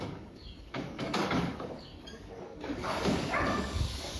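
Steel sheep-yard gates and panels knocking and rattling: a sharp knock at the start and two more about a second in.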